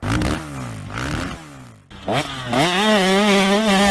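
Dirt bike engine revving: several quick rises and falls in revs, then the revs climb about two seconds in and hold high and loud.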